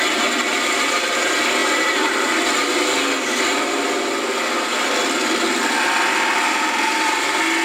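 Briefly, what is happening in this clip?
A 4x4 mud race truck's engine running hard, heard from inside the cab: a loud, steady drone with no let-up.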